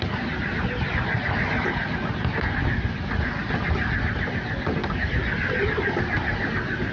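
7¼-inch gauge miniature railway train running along the track, a steady rumble of wheels and running gear with scattered sharp clicks, as over rail joints.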